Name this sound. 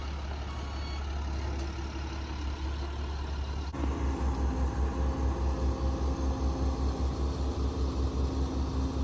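tow truck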